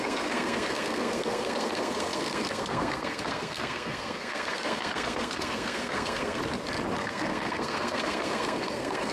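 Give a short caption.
Mountain bike rolling fast down a dry dirt and gravel trail: tyres on loose gravel and the bike rattling and knocking over the bumps.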